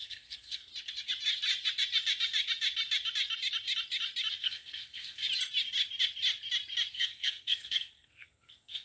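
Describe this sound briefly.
A dense chorus of green frogs calling in rapid, high-pitched pulses.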